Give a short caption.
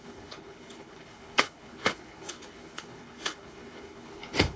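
Sharp metallic clicks and clinks of a socket and nuts being set down and handled on a diamond-plate metal workbench, about a dozen.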